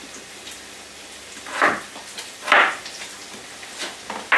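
Kitchen knife cutting through a raw potato onto a plastic chopping board: a few separate chops, the loudest about two and three-quarter seconds in.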